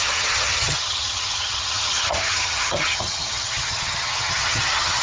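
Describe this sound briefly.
Beef fat trimmings sizzling in a pot over a gas burner as they render into tallow: a steady hiss.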